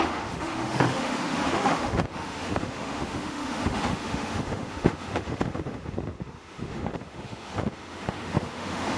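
Blustery wind buffeting the microphone, a rough crackling noise with irregular sharp cracks that dips briefly about two-thirds through. Under it runs the diesel engine of a tracked excavator at work.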